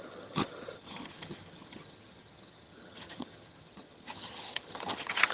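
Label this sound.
plastic bag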